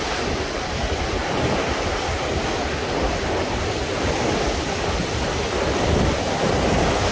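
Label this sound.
sea waves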